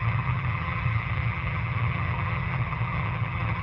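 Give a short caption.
2008 Yamaha R1's inline-four engine running steadily at cruising speed.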